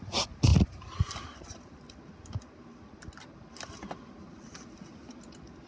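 Scattered, irregular clicks of computer keyboard keys, with a louder knock just under half a second in.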